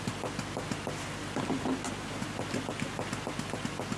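Light, quick tapping of a tool dabbing colour onto paper, about four taps a second, fairly steady, to cover a large area.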